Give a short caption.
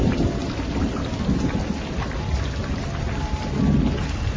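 Heavy rain pouring, with thunder rumbling.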